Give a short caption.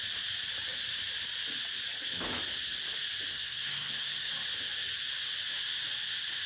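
Steady high-pitched insect chorus, like crickets or cicadas, with a couple of faint knocks.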